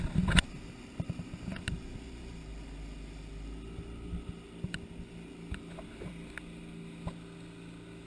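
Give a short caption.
Small speedboat's motor running steadily at speed, with water rushing past the hull.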